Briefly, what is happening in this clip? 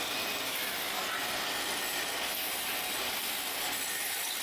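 Silk cocoon cutting machine running: its small circular blade and feed mechanism make a steady rasping whirr as cocoons are sliced open, with occasional sharp clicks.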